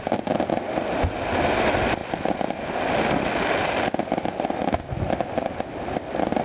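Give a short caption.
Aerial fireworks shells bursting in quick succession: a dense, unbroken run of bangs and crackling.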